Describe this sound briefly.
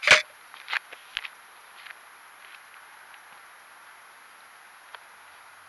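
Clicks and knocks of a camera being handled and set down.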